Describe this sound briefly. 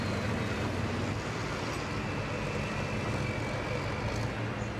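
A pulling truck's engine runs hard under load while dragging the sled. The pitch wavers up and down, and the roar builds steadily.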